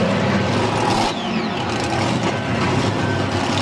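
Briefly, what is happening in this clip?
Mini pulling tractor's engine running hard at high revs under load as it drags a weight-transfer sled, its pitch wavering.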